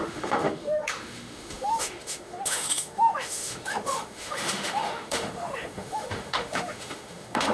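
Kitchen handling sounds: a glass olive oil bottle being handled and a metal spoon clinking against glass, with sharp clinks about five seconds in and again near the end. Faint short whines rise and fall again and again underneath.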